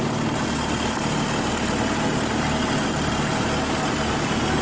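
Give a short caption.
Kubota tractor's diesel engine running steadily as it drives iron cage wheels through a flooded rice paddy, puddling the mud.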